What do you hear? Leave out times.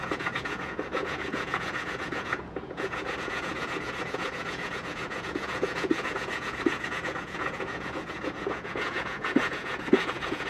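Steady rasping, rubbing work on a bamboo fishing-rod section, with small clicks of the rod shifting against wood. It stops briefly several times.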